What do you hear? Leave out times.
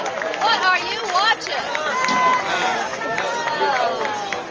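Spectators' voices near the backstop: high-pitched calling and chatter with no clear words.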